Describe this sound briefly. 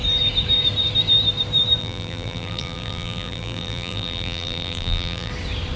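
Wild songbirds singing.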